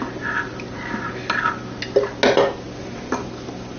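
A carbonated energy drink is poured into a glass bowl of gelatin mix and stirred with a metal spoon, with faint pouring and fizzing of the foaming liquid. Light clinks of the spoon on the glass, and one sharper knock about two and a half seconds in.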